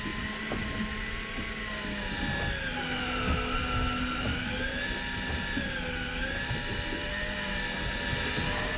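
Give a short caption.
Electric fishing reel winding line in under heavy load, a steady motor whine whose pitch sags and recovers as a hooked fish pulls against it on the bent rod.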